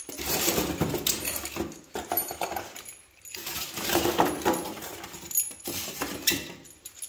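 Washing machine packaging being handled: a plastic wrapper rustling and polystyrene rubbing and squeaking in several bursts, with metal transit bolts clinking in the hand.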